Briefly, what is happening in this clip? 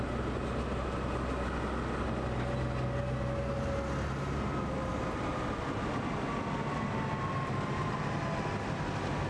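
Tractor engines running steadily, several at once, with whining tones that slide slowly up and down in pitch.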